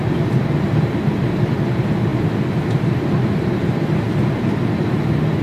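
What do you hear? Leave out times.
Steady low roar of an airliner cabin in cruise flight: engine and airflow noise heard from inside the aircraft.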